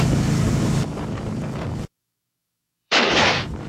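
Water splashing and rushing spray with wind buffeting the microphone, from a wakeboarder crashing and being towed through the water. The sound drops out completely for about a second midway, then comes back with a sudden rush of spray.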